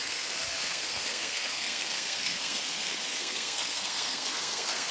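Waterfall running low, heard from close to its base: a steady rush of falling water.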